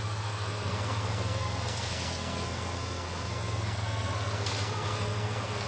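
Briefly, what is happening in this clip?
Crawler bulldozer's diesel engine running as the machine works through forest, a low pulsing engine note with a high whine that slowly wavers in pitch.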